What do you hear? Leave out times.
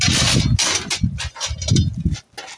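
White gravel tipped from a hand trowel, stones pouring and clattering down with scrapes and knocks of the trowel, alongside low rumbling bursts.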